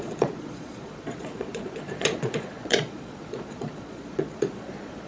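Palette knife dabbing thick acrylic paint onto a canvas panel: faint, irregular taps and clicks, a few seconds apart.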